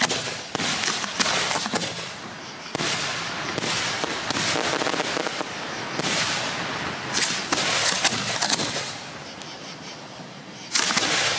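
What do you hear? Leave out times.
Aerial firework shells launching and bursting in quick succession: a dense, almost unbroken run of booms and crackle.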